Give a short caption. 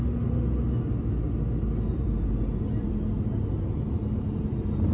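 Cabin noise of a Boeing 717 landing. The steady rumble of its rear-mounted Rolls-Royce BR715 turbofans carries a whine that falls as thrust comes back to idle.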